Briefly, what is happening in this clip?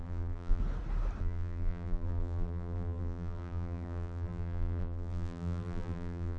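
Wind buffeting the microphone over the rush and splash of water along the hull of a small boat under way, with a steady low rumble underneath.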